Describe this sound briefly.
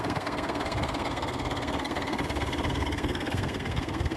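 Fiat 640 tractor's four-cylinder diesel engine running steadily under load as it pulls a mouldboard plough through the soil.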